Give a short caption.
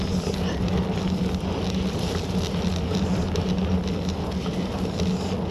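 Mountain bike ridden fast over a muddy dirt track, heard from a camera on the bike: a continuous rumble of tyres and frame, with scattered rattles and clicks from the bike over bumps and wind on the microphone.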